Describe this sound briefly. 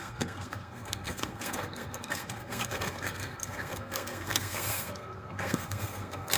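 A snap-off utility knife slitting packing tape on a cardboard box, with scraping and scattered sharp clicks as the box is handled and its flaps opened.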